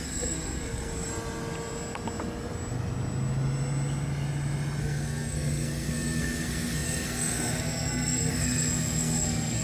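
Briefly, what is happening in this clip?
Electric motor and propeller of a Flyzone Switch RC floatplane in flight.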